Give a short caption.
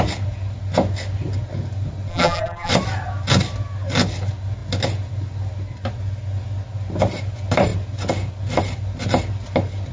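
Kitchen knife slicing red chillies, shallots and garlic on a wooden cutting board.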